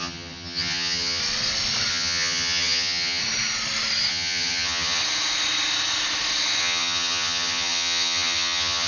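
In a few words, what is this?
drill mixer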